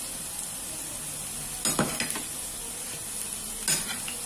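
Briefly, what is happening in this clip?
Onion pakodi deep-frying in hot oil in a pan, a steady sizzle, with a steel ladle knocking against the pan now and then as the fritters are turned.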